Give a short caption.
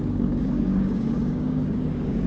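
Small boat's engine running steadily, with an even low hum.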